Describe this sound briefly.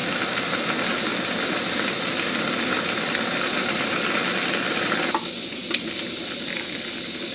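Food sizzling as it fries in a pan. A few light knocks of utensils come first.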